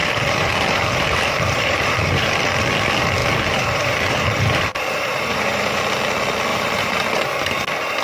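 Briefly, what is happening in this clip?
Electric hand mixer running steadily, its twin beaters whipping eggs and sugar into a pale foam in a plastic bowl.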